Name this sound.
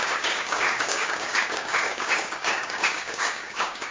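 audience applause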